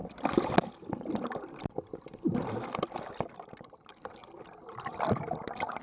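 Underwater pool sound picked up through an underwater camera: gurgling bubbles and rushing water from swimmers, in uneven swells with sharp clicks and knocks among them. It cuts off suddenly near the end.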